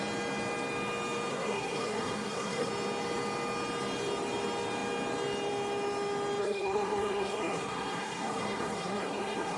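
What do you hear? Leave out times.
Industrial production machine running steadily, its large rotating drum turning: a loud, constant machine noise with several steady whining tones over it.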